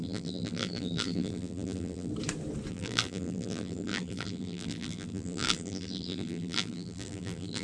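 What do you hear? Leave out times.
European starlings feeding at a hanging seed feeder: scattered sharp taps and clicks.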